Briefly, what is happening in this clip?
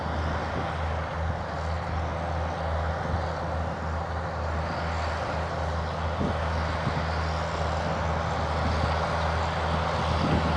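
John Deere 7920 tractor's six-cylinder diesel engine running steadily under load as it pulls a disc cultivator through soil, with a few scattered clicks.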